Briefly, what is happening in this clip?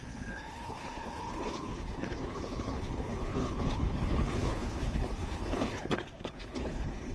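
Electric skateboard rolling on concrete: the single 6374 brushless motor, run by a VESC 6 on a 12S battery, gives a thin electric whine that wavers up and down with speed over the wheels' steady rumble.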